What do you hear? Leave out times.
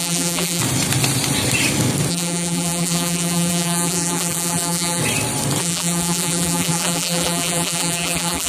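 Small wood fire crackling and hissing under a beef leg being singed, while a knife scrapes the charred hide.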